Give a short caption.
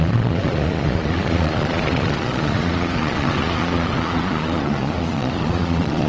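Twin Honeywell TFE731-5R-1H turbofans of a U-125A jet running as it flies low past on approach with its gear down.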